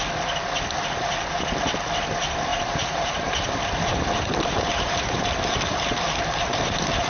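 Road bike riding along an asphalt street: steady tyre and wind noise with a constant hum, light ticking, and a few knocks, the loudest about halfway through.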